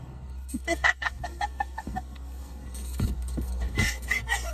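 A woman laughing in quick runs of short bursts, about a second in and again near the end, over the low steady hum inside a car.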